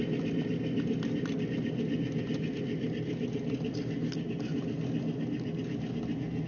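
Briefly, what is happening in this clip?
Small diesel-powered ride-on scale train running steadily past: its engine keeps up an even drone while the cars roll by, with scattered light clicks from the running gear.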